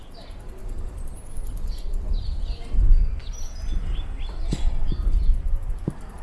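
Small birds chirping in short repeated calls over a steady low rumble of wind and riding noise from the moving bike. Two sharp clicks come in the second half.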